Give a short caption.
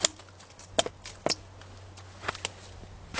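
Hatchet chopping the branches off a small tree held upright.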